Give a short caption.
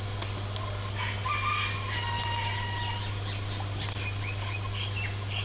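Chickens calling in the background.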